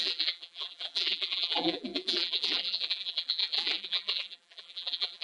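Fast touch-typing on a desktop computer keyboard: a rapid, uneven clatter of keystrokes, with a short pause near the end before the typing resumes.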